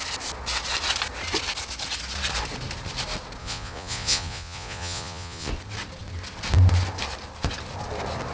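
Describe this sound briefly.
Degreaser being sprayed, brushed and wiped off the aluminium case of a ZF6HP26 automatic transmission: irregular scrubbing and light knocks of tools and hands on the case.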